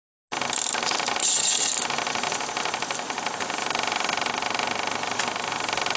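Boat motor running steadily at trolling speed, a constant hum with a fast, even mechanical chatter. It cuts in under half a second in, with brief rustling near the start and again about a second before the end.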